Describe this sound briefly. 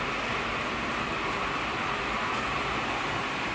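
Steady noise of running machinery on a fiber cement board production line, even and unbroken.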